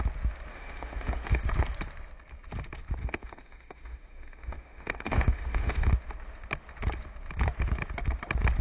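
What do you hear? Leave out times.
Mountain bike riding fast down a dry dirt and gravel trail, heard from a camera mounted on the bike: wind rumbling on the microphone over tyre noise on the dirt, with frequent knocks and rattles from bumps.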